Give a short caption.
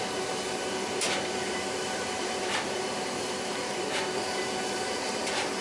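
HP Designjet 5000ps 42-inch large-format inkjet printer printing.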